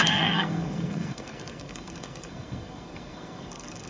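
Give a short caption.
Red deer stag roaring during the rut.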